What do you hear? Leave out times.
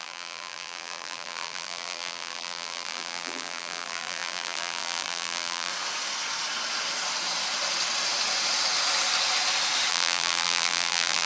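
Model railway train running on the track.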